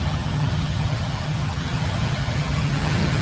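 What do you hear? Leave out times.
Regional jet's twin turbofan engines at takeoff thrust, a loud steady roar with a hissing top as the airliner accelerates down the runway. Wind rumbles on the microphone underneath.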